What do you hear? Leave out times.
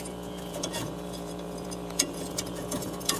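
Light metal clicks and clinks, a handful spread unevenly, as a steel igniter bracket and electrode are handled and fitted onto a water heater burner assembly, over a steady low hum.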